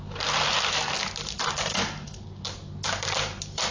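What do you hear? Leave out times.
Meat grinder crushing jelly candies.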